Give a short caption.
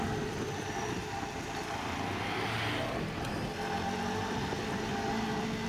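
KTM Duke 250's single-cylinder engine running at a fairly steady pitch while the motorcycle is ridden, with wind noise rushing over it.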